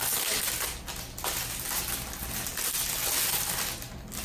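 Paper packing material rustling and crinkling in irregular bursts as it is handled and pulled aside.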